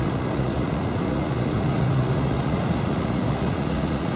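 Steady vehicle noise: a low heavy-engine hum over a constant roar of traffic, the hum swelling slightly a second or two in.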